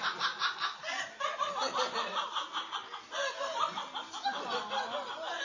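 Sustained laughter: quick, repeated bursts of giggling that go on without a break and cut off abruptly near the end.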